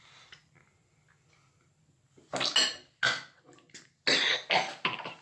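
A man coughing into his elbow: a run of about four coughs in quick succession, starting about two seconds in.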